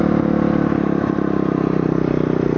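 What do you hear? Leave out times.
Pit bike's small single-cylinder engine running as the bike rides along.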